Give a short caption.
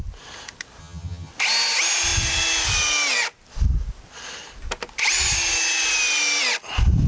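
Cordless drill driving screws into western red cedar boards.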